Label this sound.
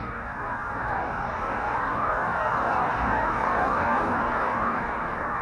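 traffic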